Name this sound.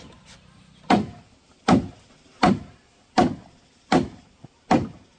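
wood chopping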